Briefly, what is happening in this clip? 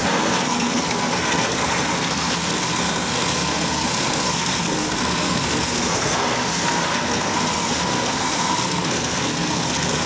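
Multipurpose forage chopper driven by a small stationary engine, running steadily while plant stalks and leaves are fed in and shredded. It makes a loud, continuous mechanical din with a steady high whine throughout.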